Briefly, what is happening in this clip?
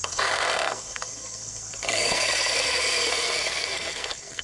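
Toy ambulance being handled, giving two bursts of mechanical whirring.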